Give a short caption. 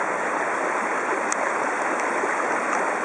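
Small rocky stream running over stones.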